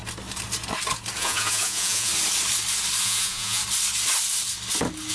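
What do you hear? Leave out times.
Aluminium foil being pulled off the roll, torn and crinkled as it is pressed into a baking pan, with a few knocks of the pan. A steady low electrical hum runs underneath.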